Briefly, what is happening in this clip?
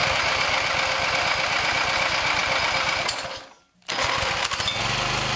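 6-horsepower Briggs & Stratton single-cylinder engine running steadily with its cylinder head patched over a through-cut using low-temperature aluminum brazing rod, the patch holding under heat and pressure.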